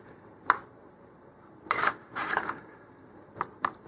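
A painted model rocket handled and turned around on a cutting mat: a few short light knocks and scrapes, one about a second in, a couple in the middle and three quick taps near the end.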